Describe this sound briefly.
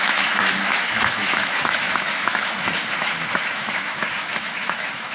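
Audience applauding.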